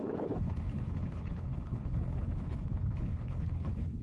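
Pontoon boat's outboard motor running steadily underway, a low, even hum. Gusts of wind on the microphone at the very start.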